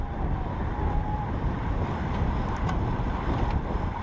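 Wind rushing over the microphone, with tyre and road noise, from a road bike ridden at racing speed in a pack of cyclists. The noise is steady and heavy at the low end.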